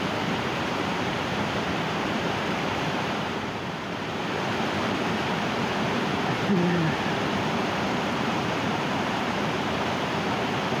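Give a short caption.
Steady rushing of river water pouring over a small concrete weir into the pool below.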